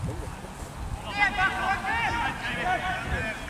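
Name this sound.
shouting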